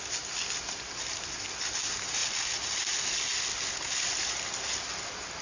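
Leaves and twigs rustling and crackling irregularly as long-tailed macaques move about in the tree branches, loudest about halfway through, over a steady background hiss.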